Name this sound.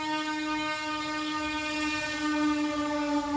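train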